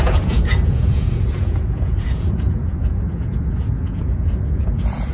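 Small scraping and clicking of hands working at a hydraulic hose fitting on a PTO pump, over a steady low rumble.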